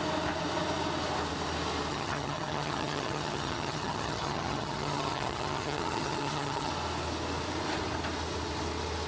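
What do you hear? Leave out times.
Small crawler bulldozer's diesel engine running steadily while it pushes earth, with its steel tracks clattering and an occasional sharper clank.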